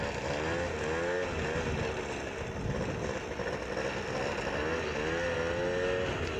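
Lure-coursing machine motor running, its pitch rising and falling as it reels in the lure line, loudest about six seconds in.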